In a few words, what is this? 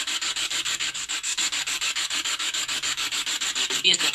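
recording hiss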